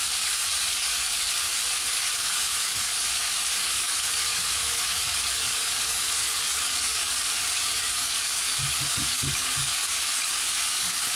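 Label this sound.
frying meat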